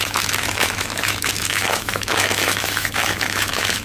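Foil blind-box pouch crinkling and crackling as it is twisted and pulled open by hand, a dense unbroken run of crackles.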